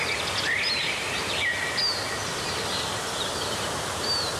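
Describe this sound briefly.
Steady rush of a cascading waterfall, with birds chirping and whistling over it.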